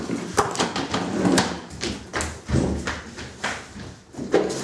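Irregular knocks, taps and thuds of people moving about and handling objects at a table.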